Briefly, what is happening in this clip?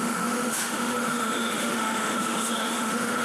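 Automatic greenhouse tray seeder running steadily, its motor and conveyor making an even hum with constant tones.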